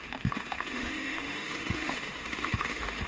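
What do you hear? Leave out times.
An off-road vehicle's engine running and revving up and down, with scattered knocks and rattles.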